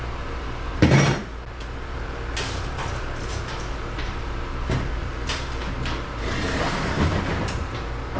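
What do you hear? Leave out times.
Hand work on a sheet-steel electrical panel cover, the knockout being twisted out with pliers: many small metal clicks and clanks, with three louder sharp knocks spread through, over a steady hum.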